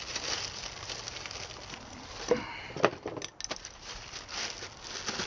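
Plastic packaging crinkling and rustling as new brake parts are unwrapped by hand, with a few sharper clicks and knocks about two and a half seconds in.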